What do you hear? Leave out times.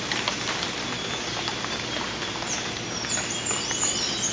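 Cloud forest ambience in fog.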